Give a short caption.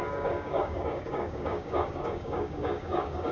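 Onboard sound system of a Lionel Southern Pacific AC-12 4-8-8-2 Cab Forward O-gauge model steam locomotive.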